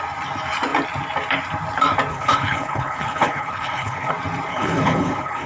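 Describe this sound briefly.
Spatula stirring cauliflower in thick gravy in a metal kadai, scraping the pan with irregular clinks and taps against its sides.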